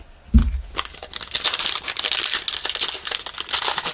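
A trading-card pack wrapper being torn open and crinkled by hand, a dense run of fine crackling after a low thump about half a second in.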